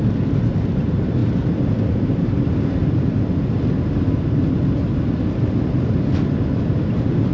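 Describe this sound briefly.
Airliner cabin noise while the plane taxis: a steady low rumble from the jet engines and airflow, with a faint steady whine.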